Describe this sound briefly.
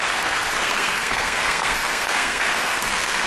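Concert-hall audience applauding.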